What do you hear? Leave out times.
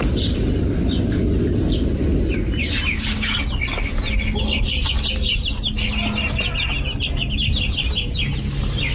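Small birds chirping in quick twittering runs throughout, with chickens clucking now and then.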